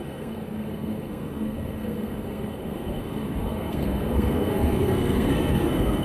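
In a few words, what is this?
tram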